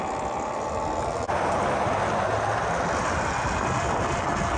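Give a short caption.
An electric dirt bike being ridden, heard as wind on the microphone and tyre rumble with no engine note.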